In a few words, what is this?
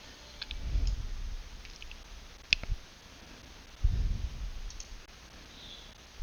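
computer clicks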